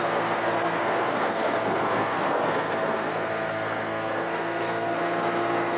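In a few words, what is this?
wind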